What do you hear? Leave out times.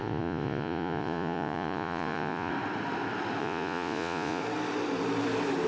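A field of dirt-track stock cars running together, many engines going at once.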